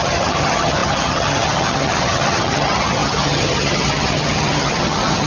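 Fountain jets splashing: a steady, even rush of falling water.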